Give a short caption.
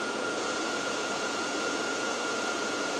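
Dell R740 rack server's cooling fans running loud and steady: an even rush of air with a constant high whine through it.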